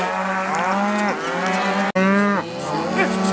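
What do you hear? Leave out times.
A herd of penned cattle mooing, many overlapping calls at once.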